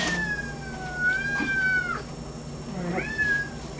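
Cat meowing, crying: one long drawn-out meow that slides down in pitch, then a shorter rising-and-falling meow about three seconds in.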